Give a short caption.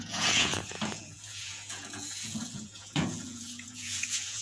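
Metal bakeware handling.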